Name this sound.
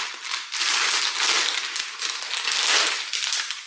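plastic bag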